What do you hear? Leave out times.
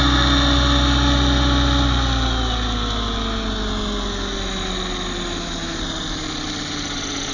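Electric RC helicopter (T-Rex 600 ESP with a Kontronik Pyro 600 motor) sitting landed with its rotor turning.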